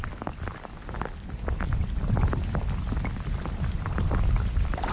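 Steady rain falling on a lake, with many irregular sharp taps of single drops.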